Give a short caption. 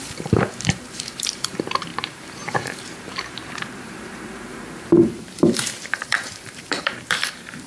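Close-up mouth sounds of someone tasting: irregular wet clicks and smacks.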